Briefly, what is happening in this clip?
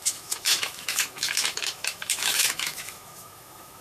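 Clear plastic zip bag crinkling and rustling in the hands as it is opened and the steel handle grip is taken out.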